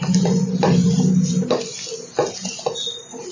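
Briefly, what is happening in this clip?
Hand mixing and kneading sticky idli-batter dough in a steel bowl: frequent irregular clicks and knocks of hand and dough against the metal bowl.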